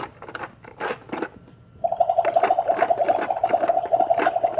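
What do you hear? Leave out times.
Toy blender: plastic knocks and clicks as the lid goes on.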